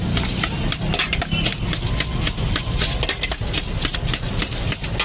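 Crunchy fried noodles and shredded cabbage being tossed by hand in a steel pot: a steady dry rustle made of many small crackles, over a low steady hum.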